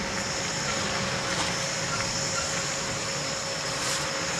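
Standing JR 381 series electric train humming steadily, the sound of its onboard equipment running while the train waits: a low hum with a steady mid-pitched tone and a faint high whine.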